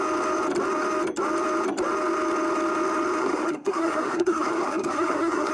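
SEA PRO electric anchor winch running steadily, winding in the anchor rope and pulling the boat toward its anchor. The motor's whine stays level, with a few split-second dropouts.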